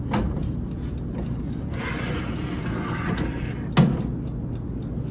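Baking tray being drawn out of a countertop electric oven over a low steady hum: a scraping slide along the rack and a sharp metal clack about three and a half seconds in.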